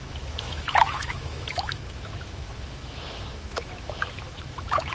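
Small splashes and drips of water against a kayak, a few scattered over several seconds, over a steady low rumble.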